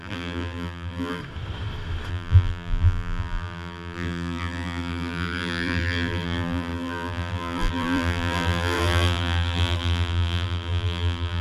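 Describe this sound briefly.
Suzuki RM250 two-stroke motocross bike ridden hard round a dirt track, heard from a camera mounted on it: the engine revving up and easing off in turn, with wind rushing over the microphone.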